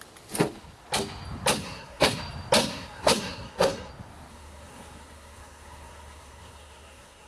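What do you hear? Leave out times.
Hammer driving a nail into deck framing lumber.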